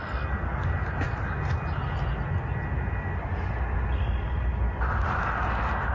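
Crows cawing a few times over a steady low rumble of distant traffic and an approaching train, which grows slightly louder toward the end.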